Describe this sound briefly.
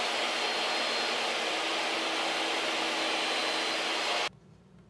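DeWalt jobsite table saw running steadily while a pine board is fed through the blade.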